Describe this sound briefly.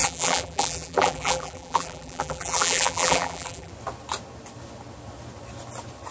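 Cardboard Hatchimals toy box and its packaging being opened by hand, with irregular tearing, crinkling and rustling.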